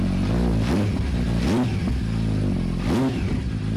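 2022 Kawasaki H2 SX's supercharged inline-four idling through a Pipewerx aftermarket end can, blipped four times on the throttle, each rev rising and falling quickly back to idle.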